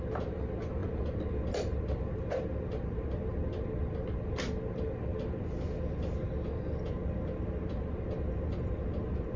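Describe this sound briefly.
Hands handling a portable DVD player.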